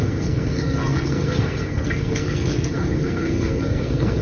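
Aquarium aeration bubbling: a stream of air bubbles rising and popping in the water as many small, irregular drips and ticks, over a steady low hum.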